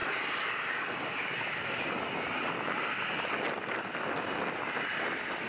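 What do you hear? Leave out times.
The twin General Electric J85 turbojets of a Cessna A-37 Dragonfly running at high power on the runway.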